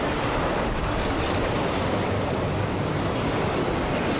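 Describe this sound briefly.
Freight train cars rolling steadily past, with the clickety-clack of wheels over the rail.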